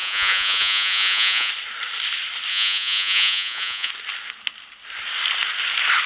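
Leaves, ferns and brush rustling and crackling as a person crawls on hands and knees through thick undergrowth, with a few sharp clicks about three and a half seconds in and a louder one near the end.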